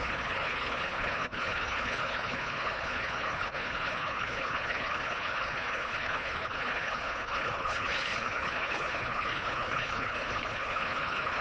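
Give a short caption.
Jelcz M121M city bus's diesel engine running steadily, heard from inside the bus during a ride. Three short hisses of air, typical of air brakes, break through the drone.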